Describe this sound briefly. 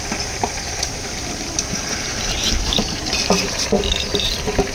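A wooden spatula scrapes fried shrimp masala off a steel plate into an aluminium pot of boiling rice.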